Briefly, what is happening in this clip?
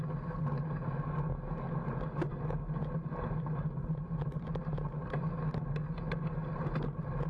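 Fat bike rolling over snow, picked up by a camera mounted on the bike: a loud steady hum and rumble from the wide tyres and frame, with scattered knocks and rattles from bumps.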